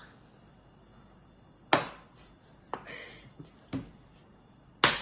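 Frozen banana being knocked hard against a plastic cutting board: four sharp knocks about a second apart.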